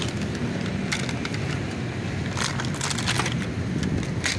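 Steady low drone of road traffic, with scattered crinkling of thin plastic in the second half as water is poured from a plastic container.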